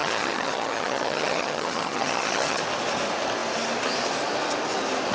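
Ice skate blades gliding and scraping on the ice of a crowded public rink: a steady rushing hiss with scattered scrapes from many skaters, including the skates of the one carrying the microphone.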